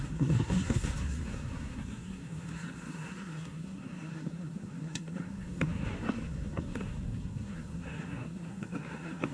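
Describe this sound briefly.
Rustling and handling noise close to the microphone as a fish is handled in long grass, with small clicks and a low rumble of wind on the microphone.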